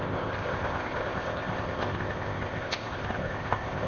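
Clausing Colchester 15-inch by 50-inch engine lathe running under power, a steady mechanical hum, with a few light clicks in the second half.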